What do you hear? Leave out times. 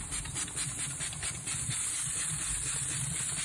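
Meat sizzling on a hot smoker grate.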